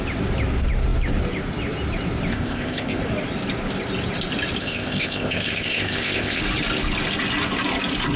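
Muriatic acid poured from a plastic gallon jug into the rusty fuel tank of an old Homelite water pump, a faint thin trickle and dripping into the tank.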